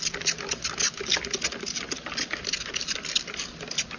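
Hand-pumped trigger spray bottle of hydrogen peroxide squirting rapidly: a quick run of short hisses, about five a second, thinning near the end. The bottle is nearly out of peroxide.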